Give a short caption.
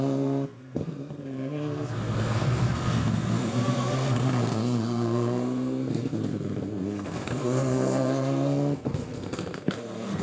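Rally cars at full effort on a tarmac stage, one after another: engines revving hard, the pitch climbing and falling repeatedly through gear changes and lifts for the bend.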